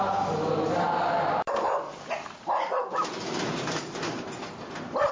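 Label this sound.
dog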